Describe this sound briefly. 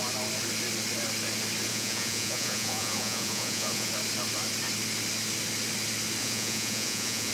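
Cabin noise of a private aircraft in flight: a steady engine and propeller drone with a constant low hum.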